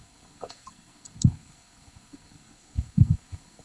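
A few short, soft clicks and knocks picked up by a computer microphone in a video call: a single, sharper knock about one and a half seconds in, then a quick run of three near the end, with faint room tone between.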